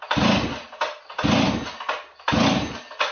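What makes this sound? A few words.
chainsaw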